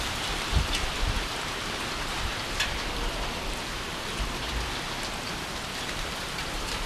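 Hail and rain pelting down in a steady hiss, with a few sharp ticks, the two clearest about a half and two and a half seconds in.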